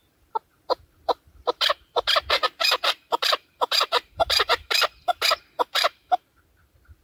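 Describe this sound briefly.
Chukar partridge calling.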